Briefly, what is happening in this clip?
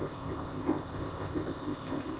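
Pot of chicken soup bubbling at a boil, a faint steady bubbling over a low hum.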